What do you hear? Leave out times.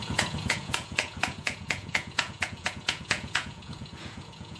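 Motorcycle engine idling steadily.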